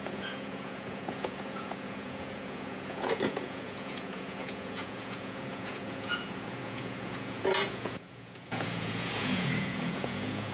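A steady low mechanical hum, with a few light clicks and knocks as plastic drinking straws and a hot glue gun are handled; the sharpest knock comes about seven and a half seconds in.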